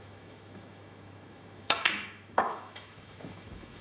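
Snooker shot: a sharp click of the cue tip on the cue ball about two seconds in, a second click a moment later as the cue ball strikes the yellow, then a louder knock about half a second after as the yellow drops into the corner pocket.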